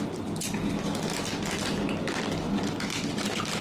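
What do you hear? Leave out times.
Plastic chocolate-bar wrapper and its foil inner wrap crinkling in the hands, in irregular quick crackles.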